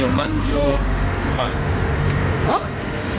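Outdoor street noise: a steady low rumble of road traffic, with faint voices in the background.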